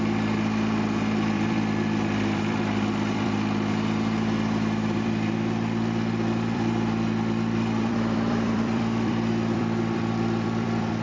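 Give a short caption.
Compact 4x4 diesel farm tractor's engine running at a steady speed as the tractor drives along, heard close up from the driver's seat.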